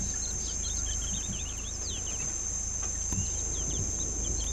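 Bush ambience: a steady high-pitched insect drone with many quick bird chirps over it, and a low rumble underneath.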